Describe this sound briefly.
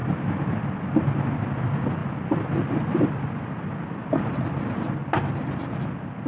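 Rubber brayer rolling printing ink back and forth over a carved woodcut block, a sticky rubbing sound over a steady background hiss. A few light knocks of the roller and block.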